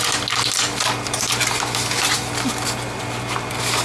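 Quick clicks and rustles of a cardboard cornstarch box and its plastic liner being handled as a spoonful is scooped out, busiest in the first second and a half and then thinning to a few small ticks.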